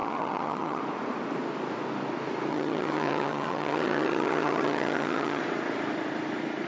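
A steady engine-like drone with a low hum, growing a little louder about two and a half to three and a half seconds in.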